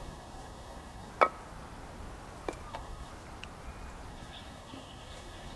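Split firewood logs knocking as they are set one by one into a steel fire pit: several sharp wooden knocks, the loudest about one and a half seconds in.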